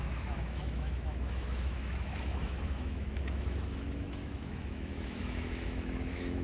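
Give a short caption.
Steady low wind rumble buffeting the microphone outdoors by open water, with faint background voices and no single sound standing out.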